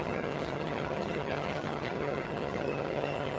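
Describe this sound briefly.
Diesel locomotive passing close beneath, hauling a train of coaches away, its engine running under load with a steady rumble of wheels and running gear.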